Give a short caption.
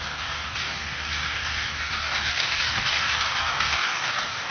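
Several battery-powered Plarail toy trains running on plastic track: a steady whirring clatter of small motors and gearboxes, with a few sharp clicks.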